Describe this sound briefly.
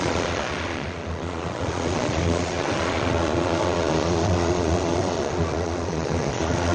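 Small sea waves breaking and washing up over a pebble beach.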